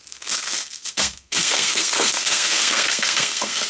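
Plastic bubble-wrap packaging crinkling as it is handled: a few separate crackles in the first second and a half, then continuous crinkling.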